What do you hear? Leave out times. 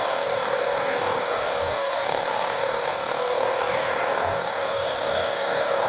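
Modern-brand electric jigsaw cutting through a wooden board, running loud and steady. It is fitted with a new, not-yet-filed blade, which the owner finds cuts too slowly.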